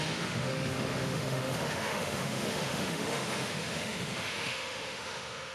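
Boeing 737 airliner's jet engines roaring through the touchdown and landing roll, with wind noise on the microphone. The roar eases off over the last couple of seconds.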